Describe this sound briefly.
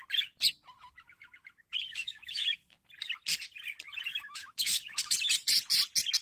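Pet budgerigars chattering and warbling in phrases of quick chirps and squeaks, broken by short pauses.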